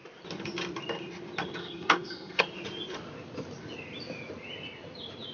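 A few light clicks and taps of small plastic drawer child-lock parts being handled and fitted, mostly in the first half. Faint bird chirps come through in the second half.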